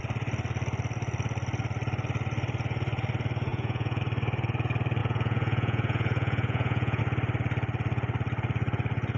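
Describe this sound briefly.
Engine running steadily at an even speed, a low drone with no starts, stops or revs.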